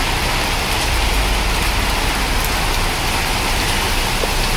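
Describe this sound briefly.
Steady rain falling on wet paving and garden plants, an even hiss.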